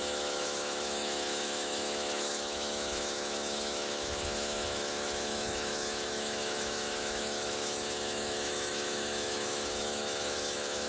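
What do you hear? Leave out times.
Ryobi electric pressure washer running steadily, its motor and pump giving a constant hum under the hiss of the high-pressure jet blasting dirt off a concrete floor.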